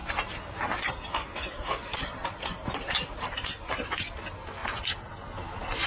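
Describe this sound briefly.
Close-miked eating of a large red sausage: biting and chewing, with many sharp, wet mouth clicks.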